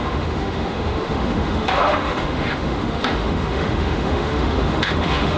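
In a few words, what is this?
cooking pot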